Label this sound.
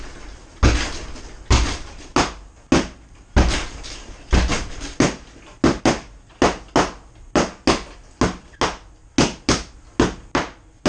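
baton strikes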